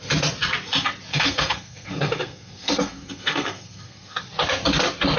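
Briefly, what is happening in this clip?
Typing on a Commodore VIC-20 keyboard: irregular runs of quick keystrokes with short pauses between them.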